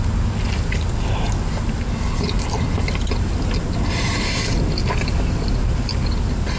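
A man chewing a mouthful of burger, with faint wet clicks from his mouth. Two short hissing sounds come about four and about six and a half seconds in.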